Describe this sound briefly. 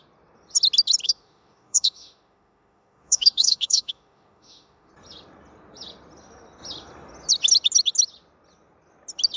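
Caged European goldfinch singing.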